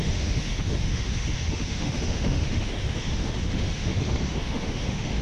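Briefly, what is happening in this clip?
Strong wind buffeting the microphone in a steady low rumble, over the continuous rush of heavy storm surf breaking and washing up a shingle beach.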